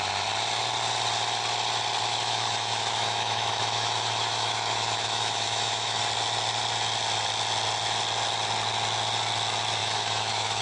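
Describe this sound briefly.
SAME Titan 145 tractor's diesel engine running hard and steadily under full load while it drags a tractor-pulling weight sled. The pitch holds almost constant.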